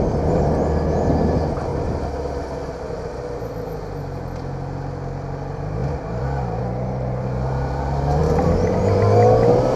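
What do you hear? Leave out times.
Yamaha XJ6's 600 cc inline-four engine running under way on the road.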